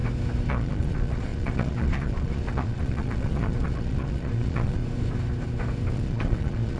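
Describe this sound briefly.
Commercial laundromat tumble dryer running with a steady low motor hum and scattered light clicks.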